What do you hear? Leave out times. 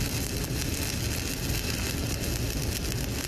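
Stick (shielded metal arc) welding with a 7018 electrode: the arc crackles and sizzles steadily as a fill pass is run in a horizontal groove weld.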